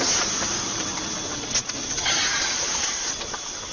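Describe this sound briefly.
Steady engine and road noise inside a moving vehicle's cabin.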